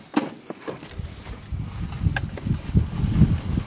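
A few light clicks, then, from about a second in, a low, uneven rumble that rises and falls.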